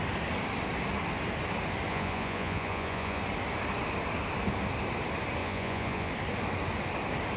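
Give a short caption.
Steady, even wash of background noise in a large covered market hall, with no single clear source standing out.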